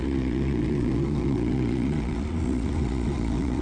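Diesel engine of a truck-mounted crane running steadily at idle.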